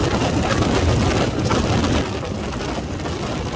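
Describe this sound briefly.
Wind rushing over the camera microphone at road speed, mixed with the Yamaha MT-09 motorcycle's three-cylinder engine.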